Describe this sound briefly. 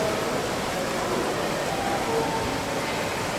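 Steady rushing water ambience, an even hiss with a few faint wavering tones under it.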